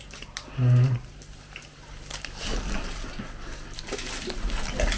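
Plastic wrapper rustling and soft chewing as a wrapped cream-filled snack cake is opened and eaten, with scattered small clicks and a brief hummed 'mm' about a second in.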